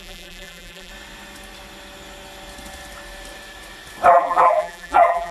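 Beagle barking three times in quick succession, about three and a half seconds in, the last bark slightly apart from the first two.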